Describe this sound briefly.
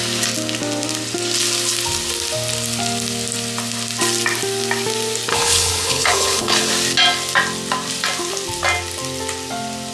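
Chopped onion and garlic sizzling in hot oil in an enamelled cast-iron pot.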